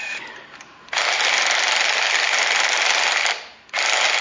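18V cordless impact wrench hammering on a cylinder-head nut of a Toyota 2T engine, undoing it. It goes in bursts of rapid hammering: a run of about two and a half seconds, then another starting near the end.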